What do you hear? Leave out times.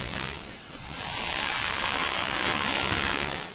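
Hissing noise that swells and fades in waves.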